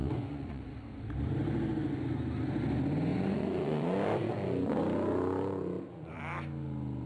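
Mercedes G-Class off-roader's swapped-in BMW V8 revving hard as the truck churns through mud. The pitch climbs and falls several times, loudest in the middle, with a short drop in revs near the end before it picks up again.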